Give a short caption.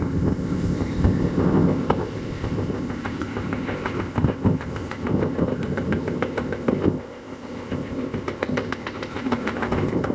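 Amtrak passenger train led by a GE Genesis diesel locomotive passing.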